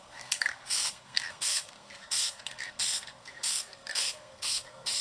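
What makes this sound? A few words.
spray paint can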